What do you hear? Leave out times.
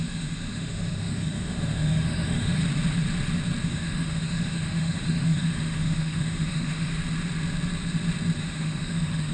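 Car driving along, heard from a camera on its roof.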